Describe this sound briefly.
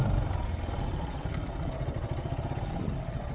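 Motorcycle engine pulling hard through a shallow, rocky river crossing, with water splashing off the wheels.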